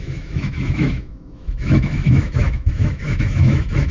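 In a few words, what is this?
marker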